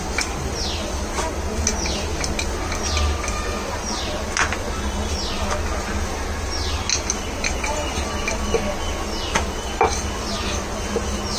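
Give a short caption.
Wooden rolling pin rolling stuffed paratha dough on a granite counter, quiet, with a few sharp knocks of the pin against the stone.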